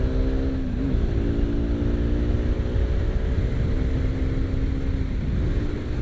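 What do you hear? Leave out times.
KTM RC390's single-cylinder engine running under way, with wind rush over the microphone.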